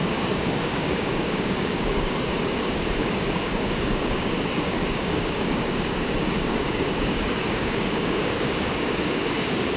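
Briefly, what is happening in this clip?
Mountain stream rushing over rocks and a small cascade, a steady rush of water.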